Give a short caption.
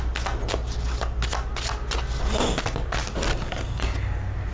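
A tarot deck being shuffled in the hands: a quick, irregular run of short card clicks and slaps.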